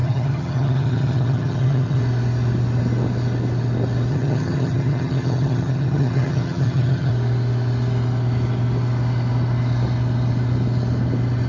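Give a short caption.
A steady low engine drone running at constant speed, unchanging in pitch and level.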